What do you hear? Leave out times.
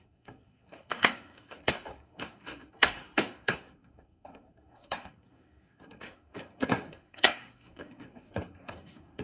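Sharp plastic clicks, snaps and knocks at irregular intervals, often several in quick succession, from the clip-on plastic front panels of a Sony VAIO VGC-RC320P desktop tower being worked off and on by hand.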